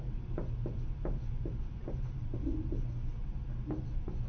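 Marker writing on a whiteboard: short scratchy strokes, about two to three a second, as words are written by hand, over a steady low hum.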